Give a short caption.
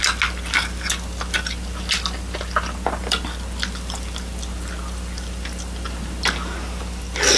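Close-up eating sounds: shellfish shells cracking and snapping.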